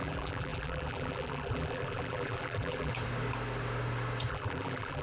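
Steady low hum and hiss of the recording setup, with a handful of faint clicks from the computer's keyboard and mouse.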